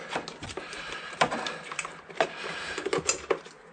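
Irregular light clicks, knocks and rustling as the motorcycle's carburettor bank and its rubber hoses are handled and shifted by hand.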